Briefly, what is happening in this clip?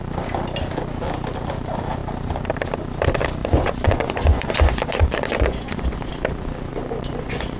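Footsteps on a stairway as people climb it.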